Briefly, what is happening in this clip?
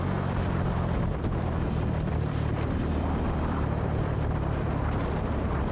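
Suzuki Gixxer 250's single-cylinder engine running at road speed.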